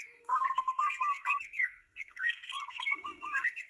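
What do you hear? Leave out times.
Yellow-vented bulbuls (trucukan) chattering and singing in a dense, continuous stream of bubbling calls, broken by rapid runs of repeated notes.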